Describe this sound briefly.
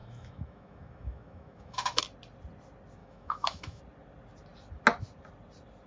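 Small plastic spoon clicking and tapping against a plastic container and bowl while scooping and tipping out powder.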